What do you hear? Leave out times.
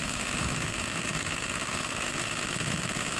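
Microcosm M88 mini walking-beam steam engine running fast and steady.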